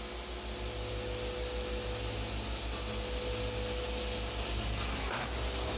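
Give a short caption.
CNC lathe turning a billet aluminum part under flood coolant: a steady machine hum with a constant whine and coolant spray hiss.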